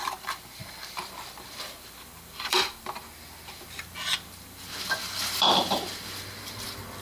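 Handling noise as a plastic bird-house camera unit and its cable are fitted into a wooden bird house: light clicks and taps, with two sharper knocks, one about two and a half seconds in and the loudest about five and a half seconds in.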